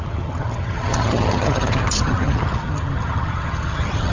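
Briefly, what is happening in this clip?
Road traffic with a steady low rumble.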